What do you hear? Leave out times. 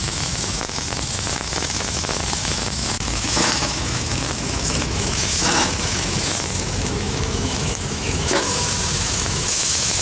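A rack of ribs sizzling on a grill grate over a fire.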